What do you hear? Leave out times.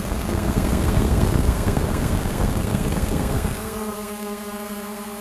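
Xiaomi Mi Drone quadcopter's motors and propellers buzzing steadily in flight, a whine of several pitches over a rough low rumble.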